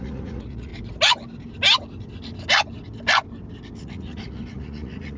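Pug barking in four short, sharp bursts over the steady road noise inside a moving car; the dog is excited.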